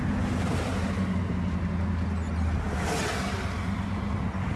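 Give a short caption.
Engine and road noise heard from inside a moving vehicle: a steady low drone under a rushing hiss that swells up several times.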